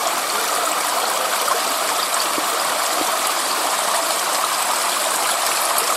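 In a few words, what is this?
stream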